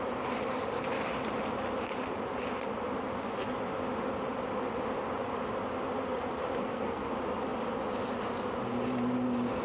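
Swarm of honey bees buzzing steadily in the air around an open hive box while the swarm is being hived. A louder, lower buzz rises briefly near the end.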